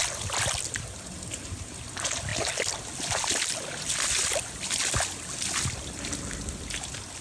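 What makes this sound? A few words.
footsteps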